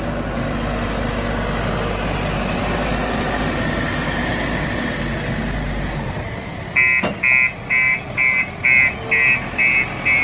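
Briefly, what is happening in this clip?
JCB 3DX backhoe loader's diesel engine running under work.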